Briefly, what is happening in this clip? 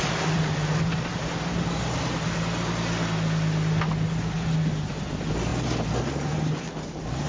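Jeep Wrangler's 4.0-litre straight-six running at low revs while crawling over rocks, its note rising and falling with the throttle. A few short knocks are heard along the way.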